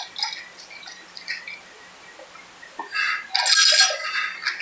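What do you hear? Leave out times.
A Labrador crunching dried raw pork bones, the bones clinking against a stainless steel bowl. The cracks come in irregular bursts.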